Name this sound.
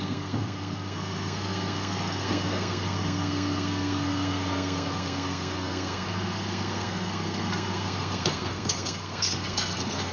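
excavator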